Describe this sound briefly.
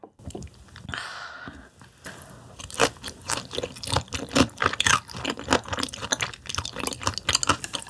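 Close-miked chewing of thinly sliced raw damselfish sashimi: wet squishing and crunching of the fish's tough bones.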